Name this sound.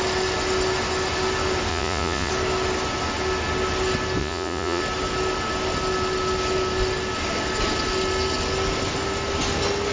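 freight train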